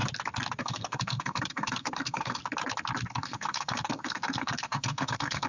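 Fast typing on a computer keyboard, about ten keystrokes a second in an uneven clatter, as the same short number is typed and entered with the Enter key over and over.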